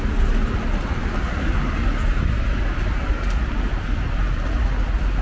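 City street ambience: a steady low rumble with light road traffic.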